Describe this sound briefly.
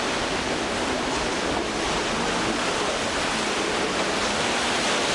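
Waves and surf washing and breaking, with wind buffeting the microphone.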